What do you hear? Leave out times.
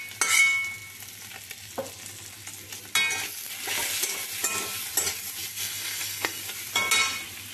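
Small boiled potatoes frying and sizzling in oil in a metal kadai while a metal spatula stirs and scrapes them. The pan rings on the hardest strokes.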